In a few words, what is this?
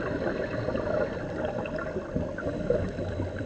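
underwater bubbles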